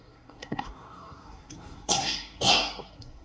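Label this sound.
cough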